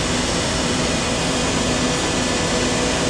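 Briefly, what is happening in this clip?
Okuma MA-50HB CNC horizontal machining center running while its axes traverse: a steady mechanical hum.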